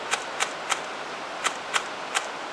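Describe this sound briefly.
M41 airsoft gun fired in single shots: eight sharp cracks, some in quick pairs, over the steady rush of a river.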